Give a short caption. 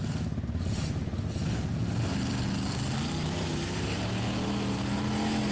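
Lifted mud truck's engine running hard at high revs as it plows through deep water and mud.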